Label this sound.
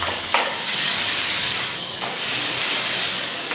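paint roller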